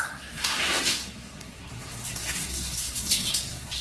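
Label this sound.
pouring water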